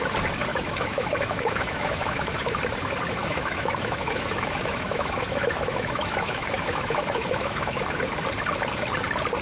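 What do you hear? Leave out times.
Birds chirping over outdoor air.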